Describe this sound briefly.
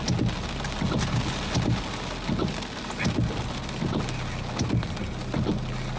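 Heavy rain falling on a car, heard from inside the cabin, over a steady low hum.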